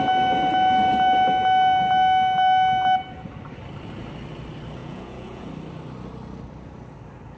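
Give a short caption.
Railway level-crossing warning alarm with an electric commuter train passing. First a steady single tone over the train's rumble; it stops abruptly and the rumble fades away.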